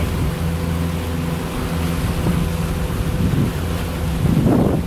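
A small fishing boat's motor running steadily under way, a low even hum, with wind rushing over the microphone and water noise from the hull. The rush swells louder briefly near the end.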